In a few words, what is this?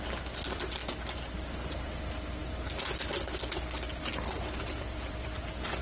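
foil wrapper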